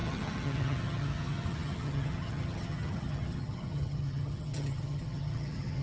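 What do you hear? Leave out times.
Diesel dump truck engines running and revving, their pitch rising and falling as the trucks move and tip their beds.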